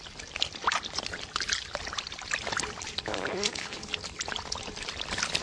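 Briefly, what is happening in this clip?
Shallow water splashing and trickling as hands work through it, with many small irregular splashes.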